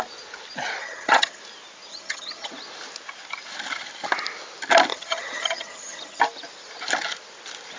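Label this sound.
clicks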